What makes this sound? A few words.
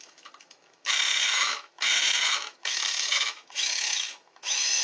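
toy car motor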